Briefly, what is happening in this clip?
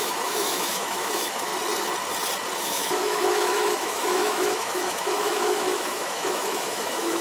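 Wood lathe running with a turning tool cutting a spinning wooden spindle: a steady machine whir, with the hiss of the cut coming and going.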